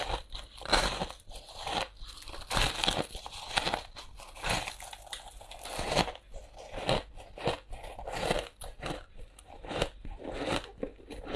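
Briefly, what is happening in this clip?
Close-miked crunching and chewing of dyed crushed ice: repeated bites into packed clumps of coarse ice, breaking into crisp, crackling crunches.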